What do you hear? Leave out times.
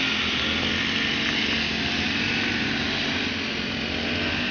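Several two-stroke grass trimmers (brush cutters) running together, their engines revving up and down unevenly as they cut grass, over a steady high buzz.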